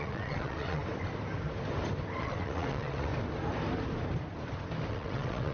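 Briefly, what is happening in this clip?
Waltzer fairground ride in motion: a steady, loud low rumble and clatter of the spinning cars running round the ride's track.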